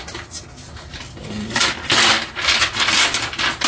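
Protective packaging wrap on a laptop rustling and crinkling as it is handled and pulled off, quiet at first, then in loud bursts from about one and a half seconds in.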